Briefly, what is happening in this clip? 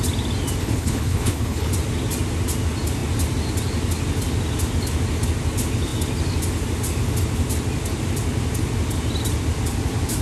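Passenger train heard from beside an open coach window.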